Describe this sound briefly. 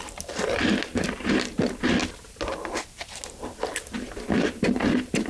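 Close-miked biting and chewing of crunchy rice-oat chocolate-chip cookies, with many irregular crunches.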